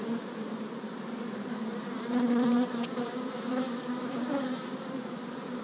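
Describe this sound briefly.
Honeybees buzzing around an open hive in a steady hum.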